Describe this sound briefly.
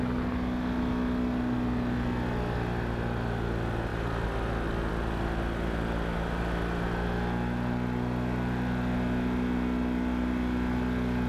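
Paramotor's two-stroke engine and propeller running steadily in flight.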